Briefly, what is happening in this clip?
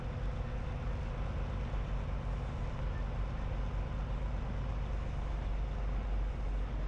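Semi truck's diesel engine running steadily at low speed as the tractor-trailer creeps across a dirt lot.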